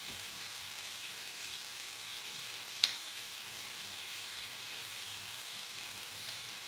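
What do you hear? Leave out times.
Chunks of beef searing in bacon grease in a skillet: a steady hiss of sizzling fat, broken by a few sharp clicks.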